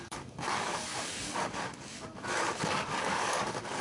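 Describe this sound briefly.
Ratchet wrench working a motorcycle's oil drain bolt.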